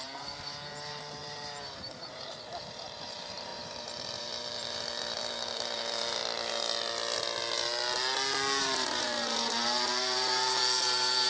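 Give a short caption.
20cc DLE single-cylinder two-stroke petrol engine of a radio-controlled Cessna L-19 Bird Dog model running in flight, growing louder over the first two-thirds.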